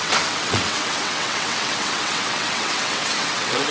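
Steady rushing hiss of running water, with a sharp click about a third of a second in and a dull knock just after.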